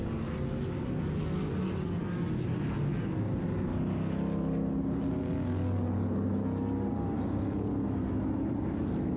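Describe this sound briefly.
A field of vintage modified race cars running laps, several engines at once passing by, their pitch rising and falling as the cars come through the turn and away.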